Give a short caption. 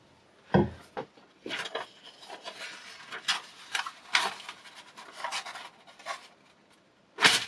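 Sheets of paper rustling and crinkling as they are handled by hand, rolled and crumpled, in irregular bursts.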